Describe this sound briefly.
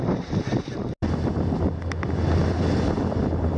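Wind buffeting the microphone over the running motor of a small boat and water rushing past the hull.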